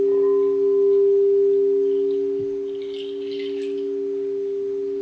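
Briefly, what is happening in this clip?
Crystal singing bowls ringing in two steady, sustained tones a little apart in pitch, slowly swelling and fading.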